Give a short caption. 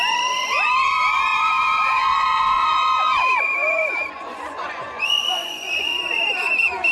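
Crowd of marching protesters, many voices talking and shouting at once, with short, high-pitched held calls cutting through.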